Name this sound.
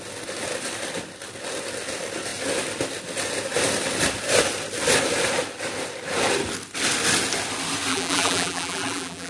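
plastic bag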